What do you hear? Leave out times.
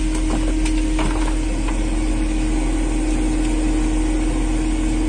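Steady hum of a fishing boat's engine and hydraulic line-hauling machinery.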